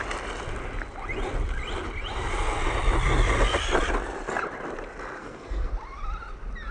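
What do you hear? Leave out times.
1/10 scale RC monster truck being driven hard: its motor whines up and down in pitch with the throttle, its tyres scrub across concrete, and it lands several sharp thumps as it comes down from jumps.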